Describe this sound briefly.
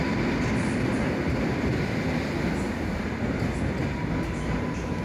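EN57AL electric multiple unit pulling out of the station past the platform and drawing away.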